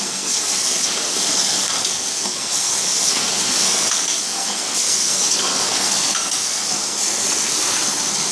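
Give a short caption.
Automatic rigid box making machines running together: a steady mechanical din with a continuous high hiss.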